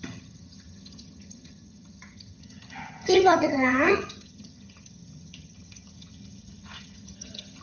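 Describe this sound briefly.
Hot oil sizzling as chicken pakoras deep-fry in a small iron kadai, with light clicks and scrapes of a metal slotted spoon and tongs turning them.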